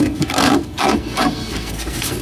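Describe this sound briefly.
Rubber radiator hose being twisted and worked off its outlet by hand, with repeated short scraping and rubbing strokes that come in quick runs.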